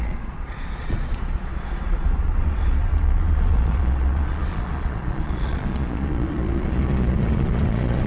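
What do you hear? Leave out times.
1960 Cadillac Fleetwood Sixty Special's 390 V8 running steadily.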